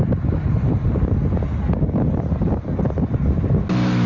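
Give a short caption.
Road-ride noise: heavy wind rushing over the microphone with passing road traffic.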